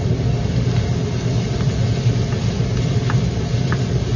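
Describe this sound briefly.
Wooden spatula stirring diced vegetables in a frying pan and knocking against the pan.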